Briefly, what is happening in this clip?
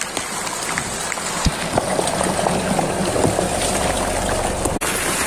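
Steady rain falling on leaves and a muddy forest track.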